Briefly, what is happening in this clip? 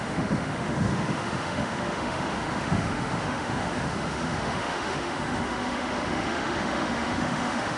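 Heavy trucks running at low speed with a steady engine rumble.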